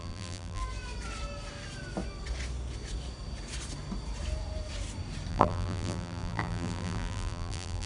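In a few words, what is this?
animal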